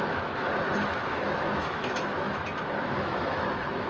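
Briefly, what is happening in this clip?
A passenger train passing at speed, heard from inside a level-crossing keeper's cabin.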